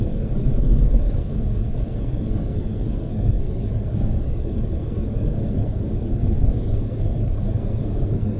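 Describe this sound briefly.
Steady low road and engine rumble inside the cabin of a car driving at speed.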